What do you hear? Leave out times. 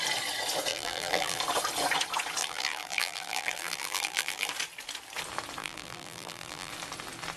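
Egg frying in hot oil in a wok.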